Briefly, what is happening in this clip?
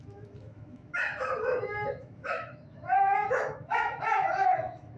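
Dogs barking in a shelter kennel: short barks in runs of two to four, with brief pauses between runs.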